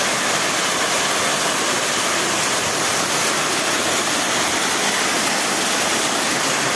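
Waterfall and the rocky stream below it rushing, a loud, steady roar of falling and tumbling water.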